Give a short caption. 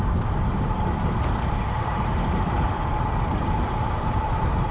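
Wind rushing over the microphone of a bicycle-mounted camera, with tyre noise on a concrete road and a steady high hum, while a bicycle rolls along at speed.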